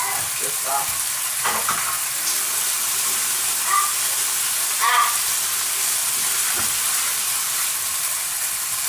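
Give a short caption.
Shrimp sizzling in a nonstick frying pan: a steady frying hiss. A few brief voice sounds rise over it.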